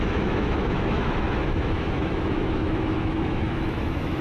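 Jet noise from a Boeing 777-300ER's two GE90-115B turbofans at low thrust through the flare and touchdown: a steady rush with a faint low hum, easing slightly toward the end.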